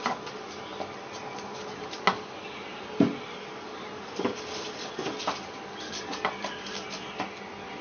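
Knife cutting and peeling an onion held in the hand, with scattered small crisp clicks and crunches, and onion pieces dropping into a plastic bowl. Two louder knocks come about 2 and 3 seconds in.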